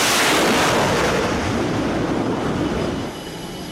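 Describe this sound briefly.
Aircraft carrier steam catapult venting steam on the flight deck.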